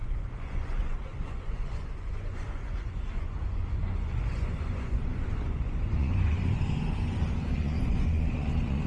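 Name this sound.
engine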